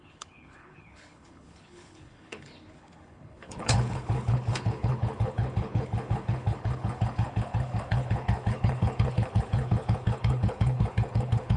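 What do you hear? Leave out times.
Royal Enfield Classic 350 BS4 twin-spark single-cylinder engine exhausting through a round-bend aftermarket silencer. A couple of small clicks come as the ignition is switched on.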